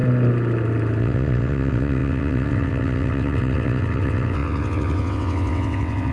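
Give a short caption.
Chevrolet C8 Corvette Stingray's 6.2-litre V8 starting up with a brief rev flare.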